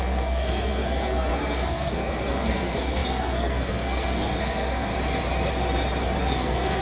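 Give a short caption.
KiHa 147 diesel railcar pulling into the platform and drawing alongside, its diesel engine rumbling.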